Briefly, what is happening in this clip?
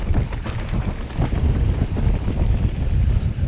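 Wind buffeting the microphone of a mountain bike descending a dirt trail at speed, over a steady low rumble from the Fezzari La Sal Peak 2.0's tyres on the dirt, with frequent short knocks and rattles as the bike runs over rough ground.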